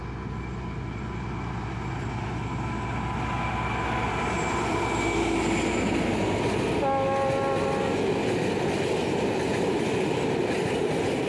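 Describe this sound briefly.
Diesel locomotive 647-004 hauling a freight train, approaching and growing steadily louder.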